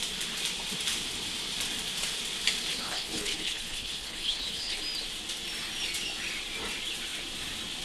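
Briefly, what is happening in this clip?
Food sizzling in a hot wok, a steady hiss.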